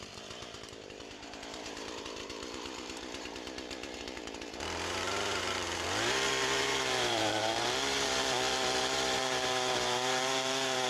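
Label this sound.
chainsaw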